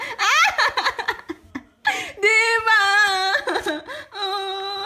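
A dog vocalizing in play while tugging a flip-flop: a quick run of short rising yips, then two long, wavering howl-like 'woo' calls, the first about two seconds in, the second near the end.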